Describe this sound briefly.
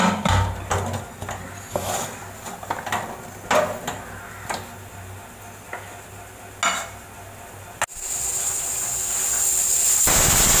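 Aluminium pressure cooker lid and pan giving a run of sharp metal knocks and clicks as the lid is fitted and closed.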